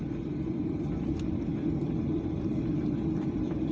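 Steady engine and cabin rumble heard from inside a jet airliner's cabin as it taxis after landing, the engines at low power.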